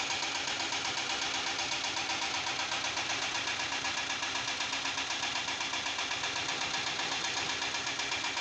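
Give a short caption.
Hydraulic excavators at work on rock: diesel engines running with a steady, rapid knocking.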